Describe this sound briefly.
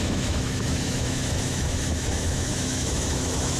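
Boat running at speed: a steady low engine drone under heavy wind buffeting on the microphone and water rushing past the hull.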